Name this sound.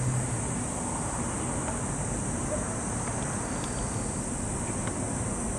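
cicada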